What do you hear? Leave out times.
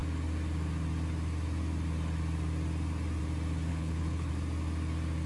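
The twin piston engines and propellers of an Aero Commander L-26B droning steadily in cruise, heard inside the cockpit. A slow, regular pulsing runs through the drone.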